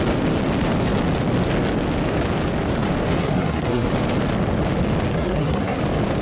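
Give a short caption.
Falcon 9 first stage's nine Merlin 1D engines during ascent just after liftoff: a steady deep rocket rumble.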